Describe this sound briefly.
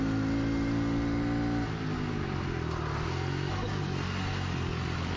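Honda CRF110 pit bike's small single-cylinder four-stroke engine held at high revs.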